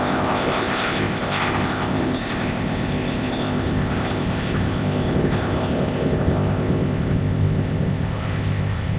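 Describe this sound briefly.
An airliner's engines heard close by as it passes, loud throughout.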